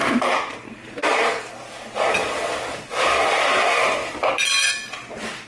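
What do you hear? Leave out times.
Metal fork clinking and scraping against a ceramic plate while cutting pizza: several sharp clinks.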